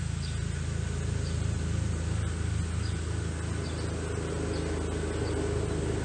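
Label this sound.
machine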